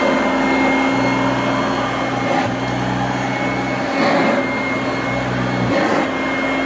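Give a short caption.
Fakir 350 softbag upright vacuum cleaner running, with a steady motor hum and a constant high whine, as it is pushed back and forth over carpet.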